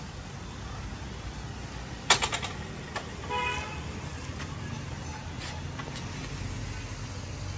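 A dirt bike's horn gives one short beep about three seconds in, just after a brief rattle of clicks, over a steady low rumble.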